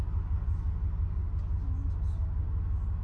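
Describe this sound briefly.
Steady low rumble of a city bus in motion, heard from inside the passenger cabin: engine and road noise, with a few faint clicks.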